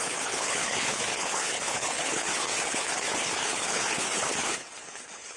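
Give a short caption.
Heavy rain falling, a dense steady hiss of drops.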